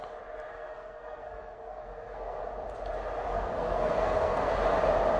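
A steady mechanical drone with a low rumble and a held humming tone, growing louder from about one and a half seconds in.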